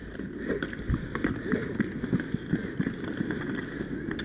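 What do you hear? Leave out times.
Inline skate wheels rolling on a hard rink surface, with scattered sharp clacks of hockey sticks during play.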